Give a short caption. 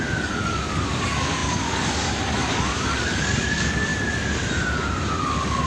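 Emergency vehicle siren in wail mode: each cycle rises quickly in pitch.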